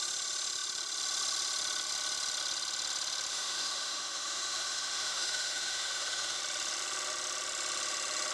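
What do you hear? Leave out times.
Bowl gouge cutting the inside wall of a wooden bowl spinning on a lathe.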